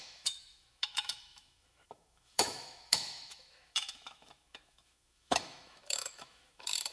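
Socket wrench clinking against the rear sprocket nuts on a motorcycle wheel as they are worked loose: sharp metallic knocks, some with a short ring. The knocks are scattered at first and come thick and fast near the end.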